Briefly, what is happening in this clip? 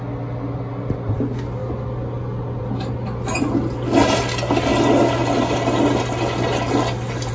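A 1970s-or-80s Briggs 102 toilet flushing.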